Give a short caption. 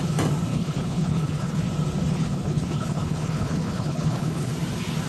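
Steady low roar of a restaurant wok range's gas burners and exhaust hood, with a metal ladle knocking against the wok now and then as noodles simmer in broth.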